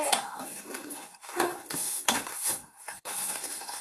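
Scattered clicks and crinkles of plastic and cardboard toy packaging being handled and opened, with brief, quiet children's voices in between.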